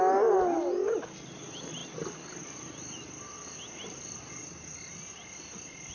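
A spotted hyena's cry, a pitched call sliding up and then down for about a second and a half. After it, a faint steady high insect drone with short repeated chirps.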